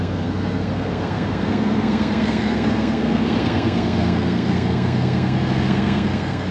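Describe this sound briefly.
Truck driving along: steady engine and road noise, the engine's pitch stepping up and down several times as its speed changes.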